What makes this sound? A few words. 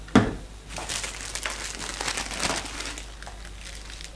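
plastic sheet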